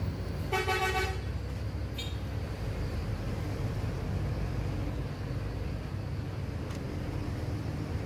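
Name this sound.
vehicle horn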